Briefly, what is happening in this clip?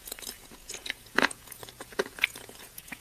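Close-miked biting and chewing of crumbly shortbread: a dense run of crunches and mouth clicks.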